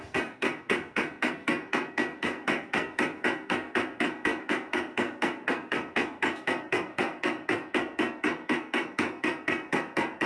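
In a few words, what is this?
hammer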